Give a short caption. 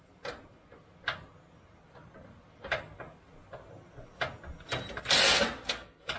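Irregular metallic clinks, clicks and knocks of hand tools and parts being worked against the underside of a vehicle at its fuel tank.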